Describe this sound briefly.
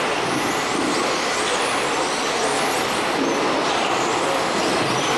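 Several electric radio-controlled racing cars lapping a carpet track, their motors whining, with the pitch rising and falling as they accelerate and brake. An occasional short knock is heard.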